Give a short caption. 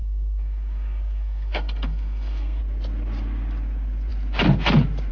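A car door being handled: a steady low hum gives way to faint background hiss with a few clicks.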